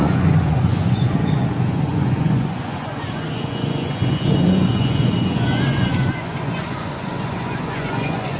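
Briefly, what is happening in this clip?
Busy road traffic: motorcycle and truck engines running and passing close by, with vehicle horns tooting a few times.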